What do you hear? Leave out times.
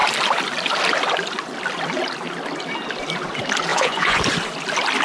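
Small creek running over a shallow riffle close by with a steady rush of water.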